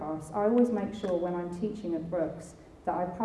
UCL, Garraun, Co. Clare, Ireland - Talking about Roads at the Urban Soundscapes & Critical Citizenship conference, March 2014
You can hear all the banter and talking and setting up at the start, but at about 6 minutes in, there is the joint presentation given by myself and Paul Whitty at the Urban Soundscapes & Critical Citizenship conference, March 2014; we are talking about listening to the street, and how it relates to different sonic practices. Many sounds discussed in the presentation are elsewhere on aporee...